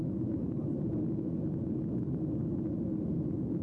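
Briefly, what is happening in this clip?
Steady in-flight cabin noise of a Boeing 757-200, heard from a passenger window seat: jet engine and airflow noise. It is a constant low drone with a steady hum in it, and it does not change in level.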